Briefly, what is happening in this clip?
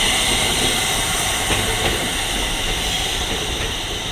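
JR East FV-E991 hydrogen fuel-cell hybrid train moving slowly out over curved track, its wheels and drive giving a steady high whine over rolling noise.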